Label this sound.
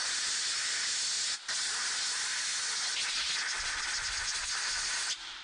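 air blow gun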